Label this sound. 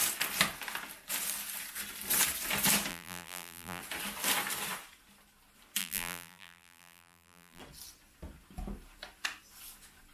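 packaging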